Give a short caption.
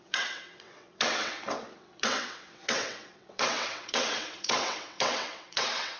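Metal-on-metal tapping as locking pliers strike a socket to drive the new bottom bearing into a caster housing.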